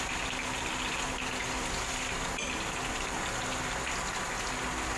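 Hot oil sizzling and crackling steadily in a frying pan, with a faint steady hum underneath and a single sharp click about halfway through.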